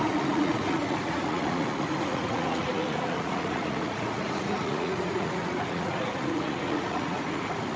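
MTR M-Train electric multiple unit braking into a station: its traction motors whine, their tone falling slowly in pitch, over steady running noise from inside the car.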